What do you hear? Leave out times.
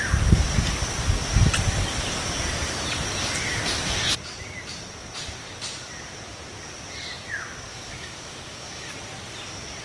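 Outdoor ambience: a steady high insect drone runs under scattered short bird chirps and occasional small clicks.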